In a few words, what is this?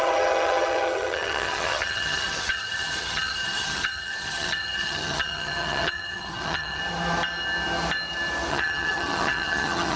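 freight train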